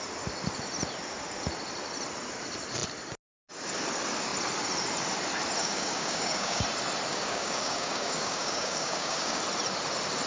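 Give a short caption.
Steady insect chorus, a high continuous buzzing over a soft forest hiss.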